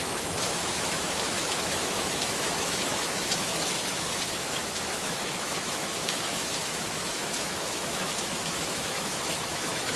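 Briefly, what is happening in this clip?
Steady rainfall, an even hiss with a few sharper drop ticks here and there.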